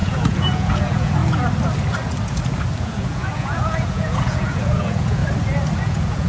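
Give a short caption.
Indistinct murmur of nearby spectators' voices over a steady low rumble.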